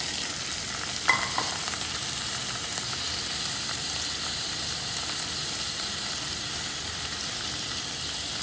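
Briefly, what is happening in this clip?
Sliced onion, tomato and chillies sizzling in hot oil in a nonstick saucepan.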